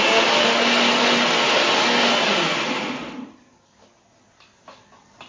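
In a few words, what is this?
mixer grinder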